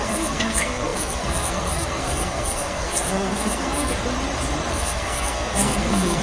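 Crickets chirping in a steady high-pitched rhythm, about two chirps a second, over a faint low hum.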